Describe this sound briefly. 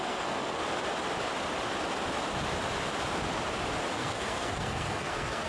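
Surf breaking on a rocky shore, a steady wash of sea noise, with wind gusting on the microphone now and then.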